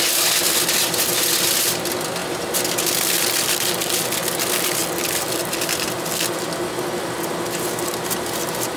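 Aluminium foil crinkling and crackling as it is folded and pressed down by hand over a thermocouple, over a steady low hum.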